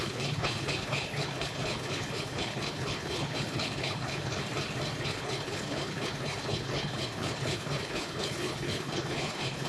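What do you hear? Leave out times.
Homemade magnet-motor contraption running: a fast, even mechanical clatter over a steady low hum.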